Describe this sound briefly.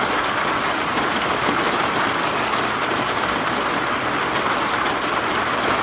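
Steady rain ambience: an even, unbroken hiss of rainfall.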